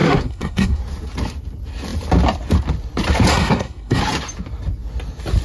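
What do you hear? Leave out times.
Irregular knocks, bumps and rustling of stored boxes and plastic-wrapped items being handled and shifted.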